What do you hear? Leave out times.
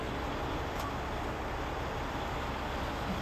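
2007 Kenworth dump truck's diesel engine running steadily with road noise, a low, even rumble.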